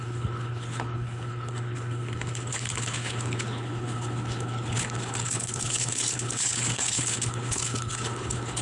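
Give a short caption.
Plastic wrapping crinkling and rustling in irregular handled bursts as a photobook is unwrapped.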